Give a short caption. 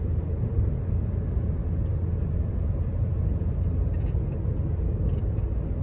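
Steady low rumble of a car driving along a road: engine and tyre noise heard from inside the cabin.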